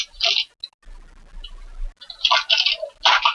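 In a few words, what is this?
card pack wrapper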